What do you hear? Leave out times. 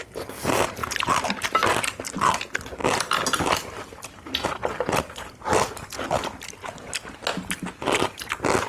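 People chewing and biting through a meal of Korean rice bowls, a run of short wet smacks and clicks at close range.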